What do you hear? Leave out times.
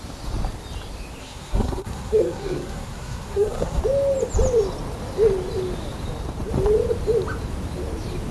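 A dove cooing: short, arched low notes repeated in phrases of two to four, with pauses between the phrases. Faint high chirps from small birds sound now and then.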